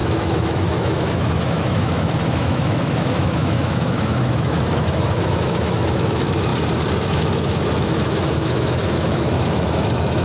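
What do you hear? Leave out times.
Combine harvester running steadily under working load as it cuts ripe paddy: a loud, unbroken drone of the diesel engine and threshing machinery, heard from the driver's seat.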